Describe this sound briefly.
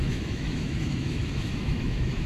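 State Railway of Thailand train running on the rails, a steady low rumble.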